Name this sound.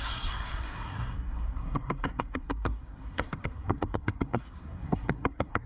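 hammer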